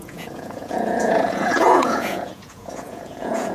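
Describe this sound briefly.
Miniature pinscher puppies growling at each other as they tussle.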